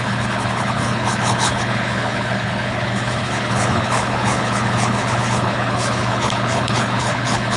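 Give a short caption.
A graphite pencil scratching across sketchbook paper in quick, repeated short strokes, hatching in a dog's fur.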